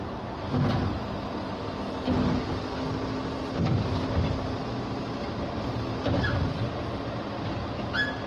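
International garbage truck with a Labrie Automizer Helping Hand arm: its diesel engine running steadily, with four loud bangs about one and a half to two and a half seconds apart as the automated arm dumps a cart into the hopper.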